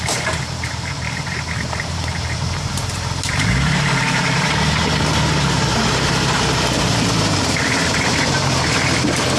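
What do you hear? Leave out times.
A 4x4 off-road SUV's engine running at low revs as it crawls over rough ground, with a few faint clicks.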